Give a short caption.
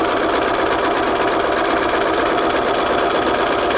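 Bernina sewing machine stitching at a steady speed, basting across the raw edge of a shirt collar.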